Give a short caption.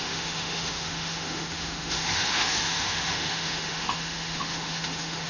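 Hot oil sizzling steadily as batter-coated cauliflower florets (bajji) deep-fry in a steel kadai.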